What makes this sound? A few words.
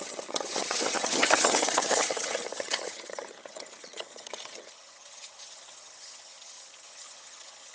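bicycle tyres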